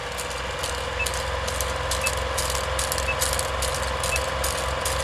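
Film projector running: a steady mechanical whir and hum with scattered crackles and a faint tick about once a second, stopping abruptly near the end.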